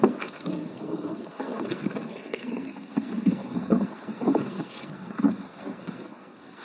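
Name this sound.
paddle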